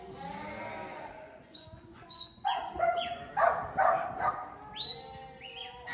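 A young kelpie yard dog barking repeatedly in short, sharp barks as it works a mob of sheep in the yards, with sheep bleating.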